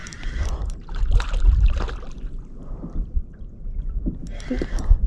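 Water splashing and sloshing around a small boat, in uneven bursts, over a low rumble of wind on the microphone.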